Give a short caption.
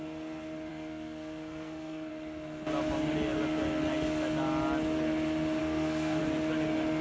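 A fishing boat's engine running steadily at one constant pitch.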